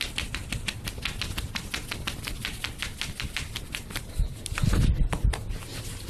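A hand rubbing a cat's belly fur briskly: a quick run of short scratchy strokes, about six a second, with a heavier low rumbling bump about four and a half seconds in.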